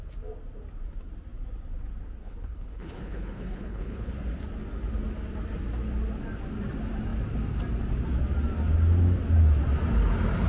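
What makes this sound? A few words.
traffic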